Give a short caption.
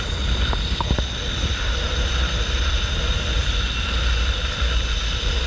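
Zip-line trolley pulleys rolling fast along the steel cable.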